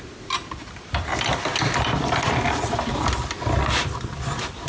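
Stampin' Up! hand-cranked die-cutting machine being turned, rolling the cutting plates and die through with a steady mechanical rattle and small clicks, starting about a second in.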